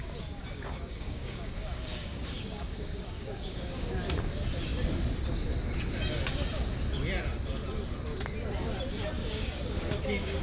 金龍湖, Xizhi Dist., New Taipei City - at the lakes
Bird calls, Morning at the lakes, Insect sounds, Aircraft flying through, Many elderly people
Binaural recordings, Sony PCM D50